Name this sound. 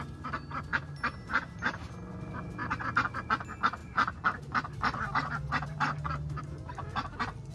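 chicken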